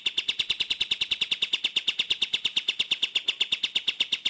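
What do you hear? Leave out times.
A songbird calling in a fast, even run of sharp repeated notes at one high pitch, kept up without change.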